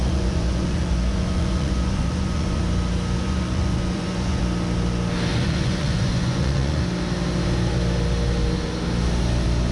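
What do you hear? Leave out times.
A steady machine hum with a low electric buzz.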